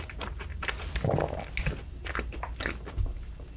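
Close-miked chewing of chocolate cake: a run of short, moist mouth clicks and smacks, with one louder, lower sound about a second in.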